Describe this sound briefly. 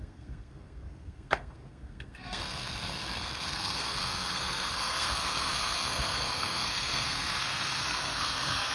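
Märklin Z-scale model train running on the track: a steady whirring hiss of the tiny motor and wheels that grows louder as the train comes near.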